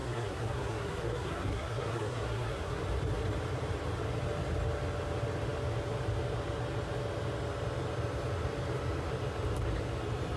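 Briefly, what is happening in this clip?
Opel Rocks-e electric microcar driving, heard from inside its cabin: steady low road and tyre noise.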